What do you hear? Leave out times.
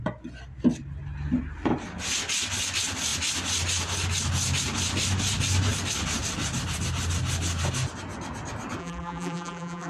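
Wooden cutting board being sanded by hand with sandpaper: quick back-and-forth rasping strokes, stopping briefly a few times.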